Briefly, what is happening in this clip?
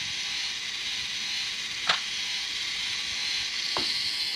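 LEGO Mindstorms EV3 motor whirring steadily through its gears as it turns a spool and pays out string, with a few light clicks.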